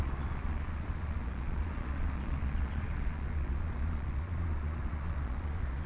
Traffic Sound, Environmental sounds, Binaural recordings, Zoom H4n+ Soundman OKM II ( SoundMap20140117- 8)